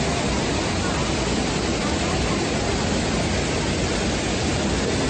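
Steady rushing noise of falling water pouring down a wet, mossy rock face.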